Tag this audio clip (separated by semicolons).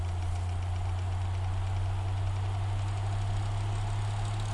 ffwd; machine; reel; rewind; start; stop; tape